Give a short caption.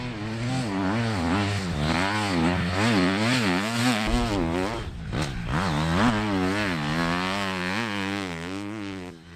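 Triumph four-stroke motocross bike engine revving up and down over and over as the bike is ridden hard through sand corners.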